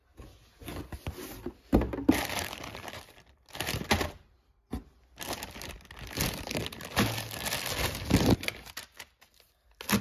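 Plastic bag crinkling and rustling in several bursts as a bundle of car-audio cables is pulled out of its packaging.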